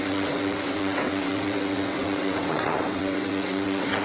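Vacuum membrane press running with a loud, steady hum and a pulsing low throb, typical of its vacuum pump, with a few light knocks from wooden panels being handled on the press table.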